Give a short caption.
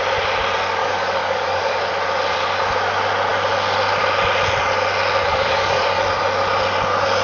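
Cat Challenger MT865C tracked tractor working under load as it pulls a Våderstad cultivator through dry stubble, with engine and tracks running steadily.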